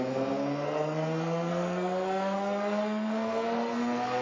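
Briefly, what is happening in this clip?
Nissan 370Z's 3.7-litre V6 running through an Underground Racing aftermarket exhaust on a dyno, pulled up through the revs under load.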